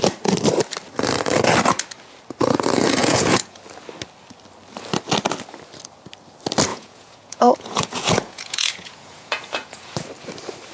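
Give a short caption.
Box cutter slicing through packing tape on a cardboard shipping box.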